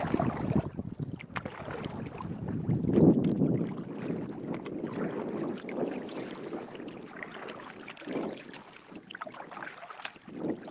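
Kayak moving across choppy water: water splashing and lapping against the hull with paddle strokes, and wind buffeting the microphone, rising and falling in irregular surges every few seconds.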